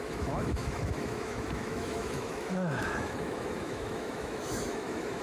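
Steady rolling noise of an e-bike coasting on asphalt, tyre noise and wind on the camera microphone, with a constant hum underneath.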